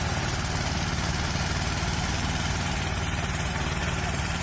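Diesel tractor engine running loud and steady, with an even low beat and no rise or fall in revs, as it works to free a stuck, loaded sugarcane trolley.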